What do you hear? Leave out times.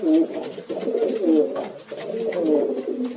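Pigeons cooing, low repeated coos following one another and overlapping without a break.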